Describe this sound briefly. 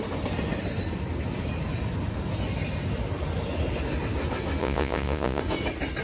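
Empty intermodal well cars and flatcars of a freight train rolling past quickly, steel wheels clacking in a rapid run over the rail joints.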